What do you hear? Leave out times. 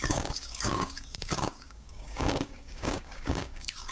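Thin clear ice being bitten and chewed close to a clip-on microphone.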